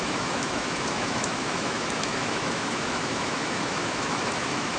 Borough of Colchester, UK - Thunderstorm Over Colchester
Thunderstorm recorded with Roland R44-e + USI Pro overnight(excerpt)
29 May 2017